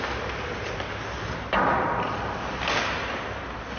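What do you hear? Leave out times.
Ice hockey play: a string of sharp clacks of sticks and puck.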